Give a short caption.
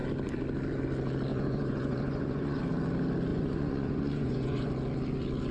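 Low-flying propeller aircraft passing overhead, its piston engine and propeller droning steadily.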